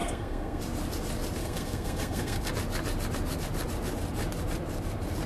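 Two sharp clicks, then quick repeated rubbing strokes on the surface of a printed circuit board as it is scrubbed clean to expose a copper track.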